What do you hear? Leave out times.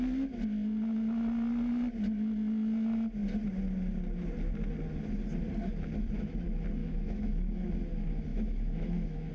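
Rally car engine revving up and down repeatedly as the car is driven hard, its pitch rising and dropping over and over. Wind buffets the outside microphone throughout.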